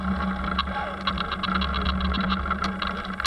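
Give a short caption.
Rigid road bike on 700c wheels ridden over a bumpy dirt trail: a steady rumble and hum with many small knocks and rattles as the unsuspended bike hits the rough ground.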